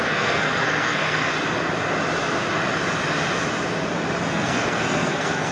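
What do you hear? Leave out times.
Jet airliner engines running loudly and steadily for the whole stretch.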